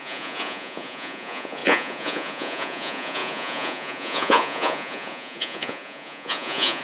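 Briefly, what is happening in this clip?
Cotton fabric rustling and rubbing softly as it is folded and creased by hand.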